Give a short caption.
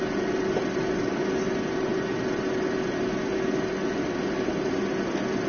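A steady hum runs under a handful of light clinks and scrapes of a stainless steel spatula against a wok as oil heats in it.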